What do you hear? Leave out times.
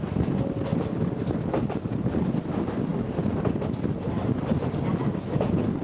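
Konan Railway Owani Line train running along the track: a steady low rumble of wheels on rails, with occasional clicks from the rail joints.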